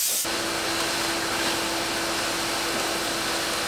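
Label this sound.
air blow gun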